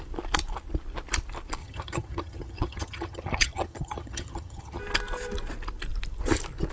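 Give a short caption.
Close-miked chewing and biting of a large pork sausage: a dense, continuous run of moist clicks and smacks from the mouth.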